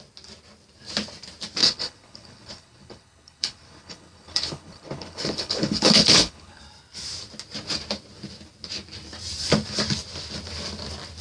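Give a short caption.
Large cardboard box being worked open by hand: tape and flaps being cut and pried.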